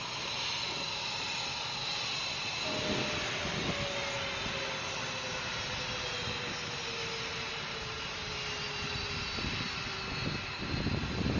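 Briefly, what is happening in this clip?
Jet turbine whine from a parked F-22 Raptor: steady high-pitched tones over a hiss.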